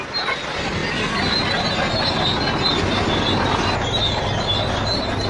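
A truck running as it is driven a little forward: a steady noise with a low hum and a wavering high squeal that comes and goes.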